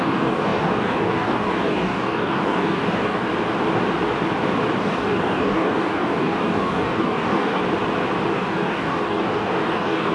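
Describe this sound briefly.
Steady mechanical hum and hiss of a running room appliance, even and unchanging, with a few faint steady tones in it.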